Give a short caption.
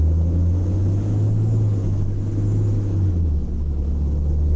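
Cummins ISL inline-six diesel engine of a 2006 Orion VII bus running loud and steady.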